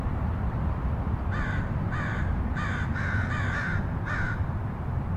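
A bird gives five short calls in quick succession, starting about a second in, the fourth drawn out longest, over a steady low rumble of the surrounding city.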